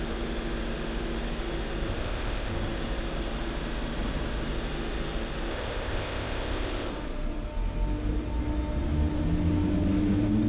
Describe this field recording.
Saturday morning, almost no one on the platform, only trains, announcements and pigeons, iPhone 11 Sennheiser Ambeo Smart